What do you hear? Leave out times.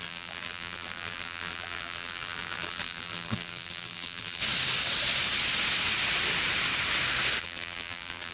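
Ginger Sprite soda poured over ice in a glass, fizzing steadily with a steady hiss and a few faint clicks from the ice.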